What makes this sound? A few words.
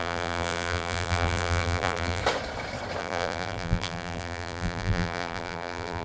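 toy lawnmower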